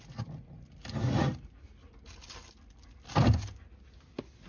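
Cling film rustling over a bowl as chestnuts are taken out of a refrigerator, then one loud thunk about three and a half seconds in and a small click near the end.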